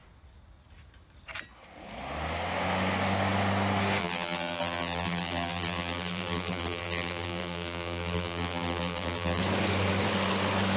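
Craftsman V60 cordless battery lawn mower: a click about one and a half seconds in, then the blade motor spins up over about a second and runs steadily with a low hum and a rushing whir, winding down right at the end.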